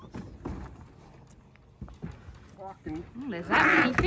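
Men's voices straining and calling out without clear words, loudest just before the end, as a heavy ice box is lifted out of a boat. A few faint knocks of handling come earlier.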